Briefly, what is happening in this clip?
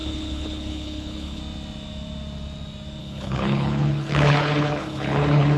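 Electric Align T-Rex 700X radio-controlled helicopter in flight, its main rotor at about 2000 rpm headspeed: a steady rotor drone with a high motor whine.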